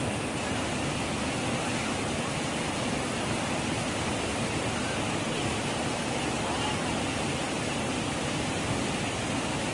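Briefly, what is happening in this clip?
Rain-swollen, muddy jungle river rushing through rapids over large boulders: a steady, loud whitewater rush.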